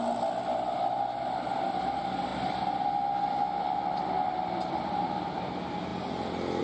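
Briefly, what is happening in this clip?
Bus engine idling steadily, an even hum that does not rise or fall.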